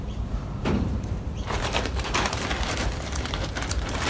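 Plastic bag of cotton makeup-removal pads crinkling as it is picked up and handled: a dense run of crackles starting a little under two seconds in.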